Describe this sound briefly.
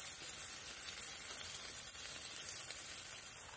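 Steady outdoor background hiss with no clear single source.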